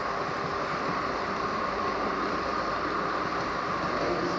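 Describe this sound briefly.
H0-scale model train, an electric locomotive with passenger coaches, running on layout track: a steady whir with wheel clatter.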